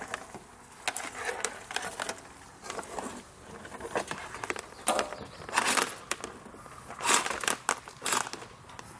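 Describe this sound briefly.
Irregular clicks and rustling of a trailer wiring harness being handled: the wire and its plastic T-connector scrape and knock against the bumper and body as it is fed down and pulled out underneath.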